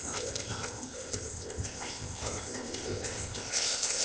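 Shrimp deep frying in hot oil in a deep fryer: a steady sizzling hiss, which grows louder near the end.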